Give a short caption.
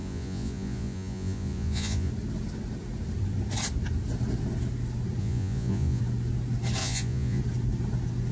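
Fabric being handled: several short, faint rustles as layers of jersey and mesh are shifted and pinned, over a low steady hum.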